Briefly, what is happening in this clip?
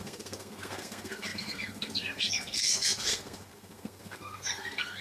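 A pet budgie scuffling on a hand.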